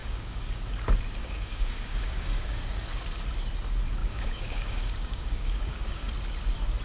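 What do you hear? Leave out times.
Kayak paddle strokes dipping and pulling through calm water, with light splashes and drips, over a steady low rumble.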